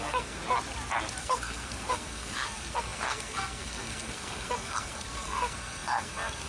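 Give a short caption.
A flock of American flamingos calling.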